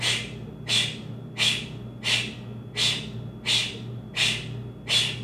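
A woman's short, forceful 'shh' exhales through pursed lips, eight in a row at about one and a half a second: Pilates 'birthday candle' breaths, each puff drawing the abs in.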